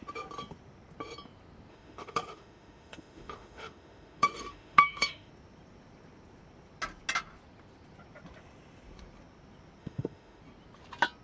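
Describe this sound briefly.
A metal ladle clinking and scraping against a metal cooking pot as rice is stirred over a wood fire.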